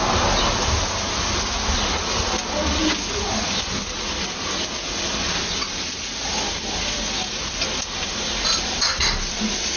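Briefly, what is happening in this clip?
Peppers, tomatoes and chicken sizzling steadily on a round electric griddle.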